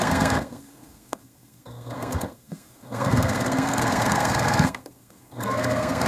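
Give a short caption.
Juki TL2000Qi sewing machine stitching a quarter-inch seam in five runs with short stops between them.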